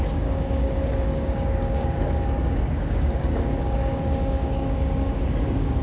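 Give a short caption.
Steady low rumble of a large ship's engines and deck machinery, with wind buffeting the microphone. Over it runs a hum of several held tones that fades in and out.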